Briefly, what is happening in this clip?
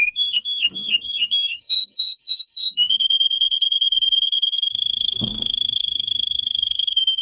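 Domestic singing canary: a few quick runs of repeated notes that step up and down in pitch.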